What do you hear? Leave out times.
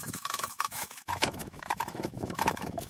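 Irregular knocks and scrapes of a mason's hand tool working on stone and mortar along a stone veneer wall.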